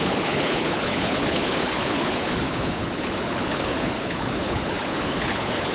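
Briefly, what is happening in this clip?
Strong gusty wind buffeting the microphone, a steady rushing noise with rumbling low down.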